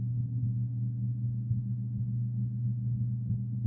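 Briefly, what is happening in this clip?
A steady low hum.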